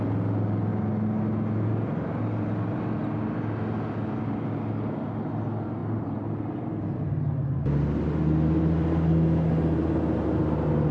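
Audi R8 V10 plus's V10 engine running at low revs as the car pulls away over cobblestones, the sound slowly fading as it recedes. About seven and a half seconds in, it jumps suddenly louder and holds a steady low-rev note.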